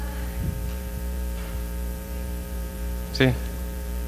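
Steady electrical mains hum, with a faint low knock about two-thirds of a second in.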